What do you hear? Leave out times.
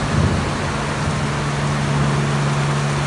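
Steady rain hiss with a droning propeller-aircraft engine.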